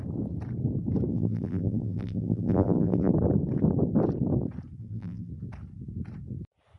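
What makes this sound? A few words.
footsteps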